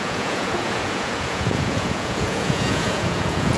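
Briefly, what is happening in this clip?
Sea surf washing over shoreline rocks, a steady rushing noise, with wind buffeting the microphone.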